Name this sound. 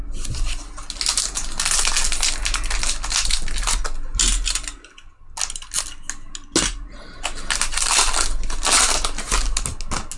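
foil wrapper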